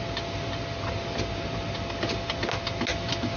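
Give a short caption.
Scattered light clicks and taps, irregular and a few at a time, from a hand and arm pressing carpet-covered decks into place inside a cardboard barrel. A faint steady hum sounds underneath.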